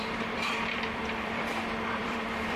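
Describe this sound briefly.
Hobart stand mixer's dough hook working a stiff dumpling dough.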